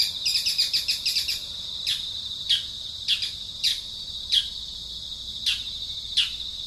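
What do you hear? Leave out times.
A steady, shrill insect drone.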